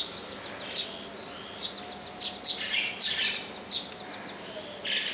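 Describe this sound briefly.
Eurasian tree sparrow chirping.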